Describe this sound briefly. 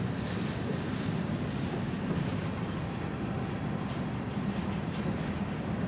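Union Pacific freight train of covered hopper cars rolling past with a steady rumble of steel wheels on rail.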